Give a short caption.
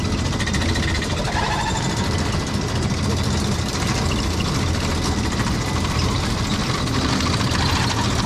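Steep-grade monorail car's drive running steadily as the car travels along its rail, a constant low rumble with no change in pace.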